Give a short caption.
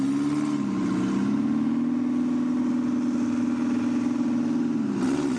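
Engine of a cut-down, roofless VW Golf revving hard.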